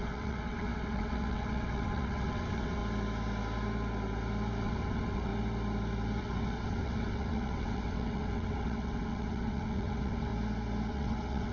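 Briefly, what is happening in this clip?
Heavy construction machine's diesel engine running steadily.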